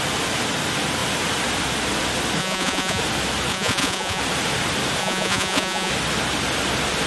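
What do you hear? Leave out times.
Fountain water splashing and rushing steadily.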